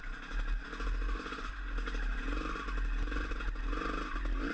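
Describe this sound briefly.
Dirt bike engine heard from a helmet-mounted camera while riding over a rocky creek-bed trail, the engine note rising and falling with the throttle.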